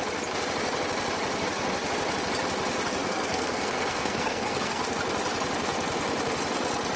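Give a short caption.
Riding lawn mower engine running steadily as the mower is driven.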